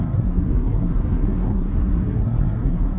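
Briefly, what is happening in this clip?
Car driving at motorway speed: steady road and tyre noise with a low engine hum.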